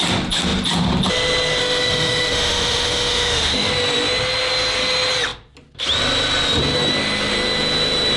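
Milwaukee M12 Fuel impact driver driving a screw in short bursts of hammering, then a cordless drill boring steadily into a wooden door with an even whine. The drill stops for a moment about five and a half seconds in and starts again.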